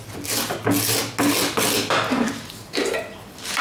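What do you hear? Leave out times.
Kitchen handling sounds of food being prepared on a wooden cutting board: plastic packaging rustling, a knife working on the board, and a jar and utensils being picked up and set down.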